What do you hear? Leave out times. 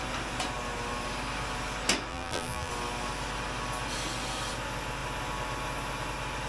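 Delivery lorry's engine running steadily to drive its lorry-mounted crane while it lifts a pack of bricks in a grab.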